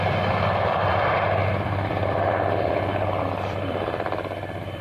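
Military helicopter in flight, its main rotor beating in a steady chop with engine noise. It grows louder about one and two seconds in, then fades toward the end.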